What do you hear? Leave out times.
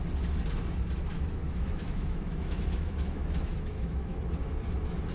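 Van Hool A300 city bus heard from inside the passenger cabin while driving.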